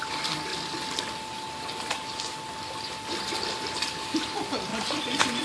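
Swimming-pool water splashing and trickling, steady throughout, with a few short faint vocal sounds and a sharp click near the end.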